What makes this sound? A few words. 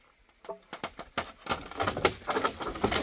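wood chopping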